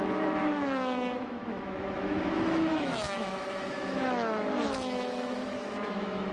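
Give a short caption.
Honda four-cylinder race cars passing one after another at high revs, each engine note dropping in pitch as it goes by, over a steady drone of engines further off.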